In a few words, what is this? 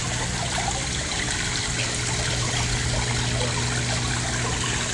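waterfall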